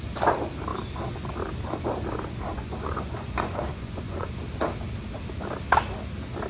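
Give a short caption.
Scissors snipping through thin aluminum flashing: faint, irregular crisp snips and crinkles of the sheet metal.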